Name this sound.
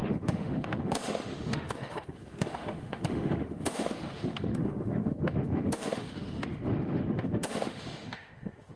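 rifle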